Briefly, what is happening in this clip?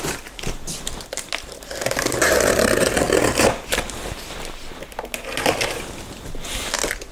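Large cardboard box being opened with a utility knife: packing tape slit and cardboard flaps rustling and tearing.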